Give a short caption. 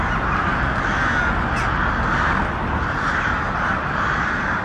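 A flock of crows cawing, many calls overlapping without a break.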